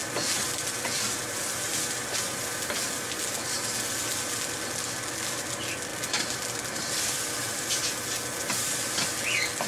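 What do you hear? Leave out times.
Rice frying in oil in a hot pan, sizzling steadily, with a spatula scraping and tapping as the lumps are mashed out and the rice is turned.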